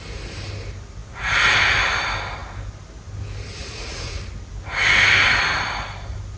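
A person breathing slowly and faintly: two long, soft breaths, one about a second in and another about four and a half seconds in, while a yoga pose is held.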